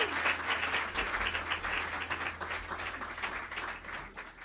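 Audience applauding, dense clapping that gradually thins and then cuts off suddenly near the end.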